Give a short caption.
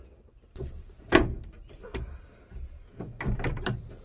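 Irregular clanks, knocks and clicks of a hand wrench and tools being worked on an old backhoe's bare steering column, some of them sharp metal hits.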